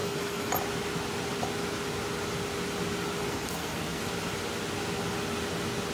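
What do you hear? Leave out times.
Steady mechanical hum with one constant mid-pitched tone. Over it come a few light metal clicks.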